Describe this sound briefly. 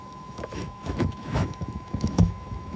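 A series of irregular low thumps and knocks with a few sharp clicks.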